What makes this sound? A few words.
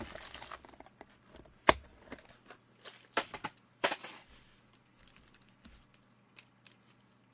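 card wrapper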